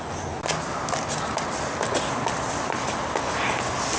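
High-heeled shoes clicking on an asphalt driveway as someone walks: about eight sharp, evenly paced steps, roughly two a second.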